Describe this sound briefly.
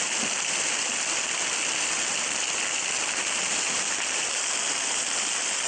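Steady, even rush of falling water: a small waterfall pouring down a rock face and spraying and dripping onto the rocks of the river bed, recorded on a VHS camcorder.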